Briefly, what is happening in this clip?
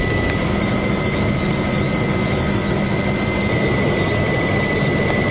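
Steady mechanical running noise with a high steady whine, typical of an engine or aircraft.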